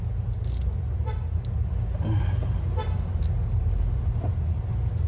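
Irregular metallic clicks and taps of a hand wrench working the bolt on an air-conditioning high-pressure pipe, tightening it, over a steady low hum.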